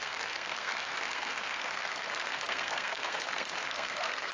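Large arena crowd applauding: the steady clapping of many hands.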